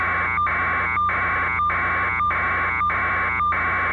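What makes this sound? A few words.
buzz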